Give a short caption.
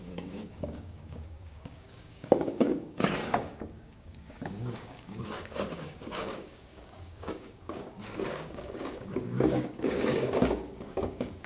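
German Shepherd puppy playing with a small cardboard box: scattered knocks, scuffs and rustles of the box and the pup's feet on a mat and concrete floor.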